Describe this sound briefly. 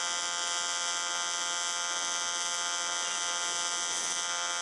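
TIG welding arc, a steady electric buzz that holds one even pitch without a break.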